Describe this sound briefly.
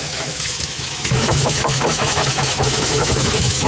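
Hand scrub brush scrubbing a grimy surface in quick strokes: a dense, scratchy rubbing over a low steady hum.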